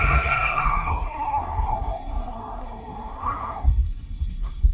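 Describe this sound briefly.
Tabby cat yowling in two long, drawn-out calls.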